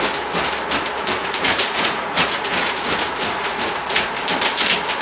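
Two wooden-handled floggers swung in alternating figure eights (Florentine style): repeated airy swishes and light slaps of the tails, several a second in an uneven rhythm.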